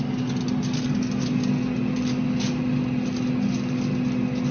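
Steady hum of an air fryer's fan running while it heats, with a few soft clicks and scrapes of a spoon packing spice paste into the fish.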